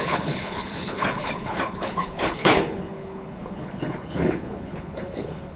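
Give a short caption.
Tata Hitachi excavator's diesel engine running with irregular knocks and clatter of rock and steel as the machine works and repositions.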